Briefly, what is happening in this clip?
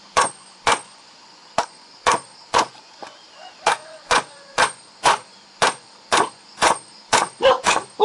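Steel hammer driving nails into wooden boards.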